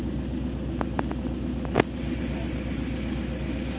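Steady low rumble of an idling vehicle engine. A few light clicks come about a second in, and a sharper single click comes at two seconds.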